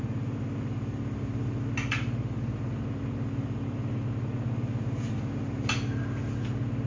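A steady low mechanical hum, with a few brief clinks of a spoon against a bowl, about one and a half seconds in and again around four and a half and five and a half seconds in, as a topping is spooned onto a cake.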